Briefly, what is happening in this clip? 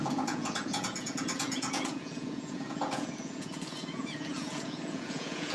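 A motorcycle engine running steadily.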